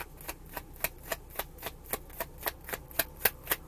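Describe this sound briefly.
A deck of tarot cards being shuffled by hand.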